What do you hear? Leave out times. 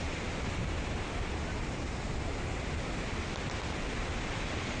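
Large waterfall: a steady, even rush of falling water with a low rumble underneath.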